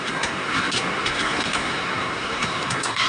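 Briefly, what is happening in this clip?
Scattered small metallic clicks and taps as mounting screws and nuts are handled and fitted into the slotted aluminium bed of a 3018 CNC router, over a steady background hiss.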